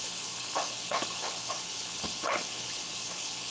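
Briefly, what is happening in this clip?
Steady recording hiss.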